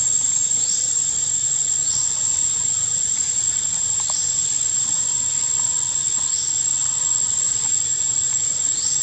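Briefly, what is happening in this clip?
Insects droning in a steady high-pitched whine.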